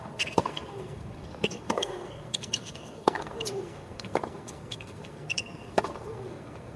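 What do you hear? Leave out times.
Tennis rally on a hard court.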